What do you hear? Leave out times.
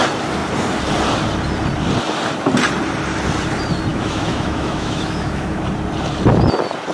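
A lobster boat under way: steady wind on the microphone over the engine's hum and the rush of sea water along the hull. A few short knocks come from wire lobster traps being slid along the rail and off the stern.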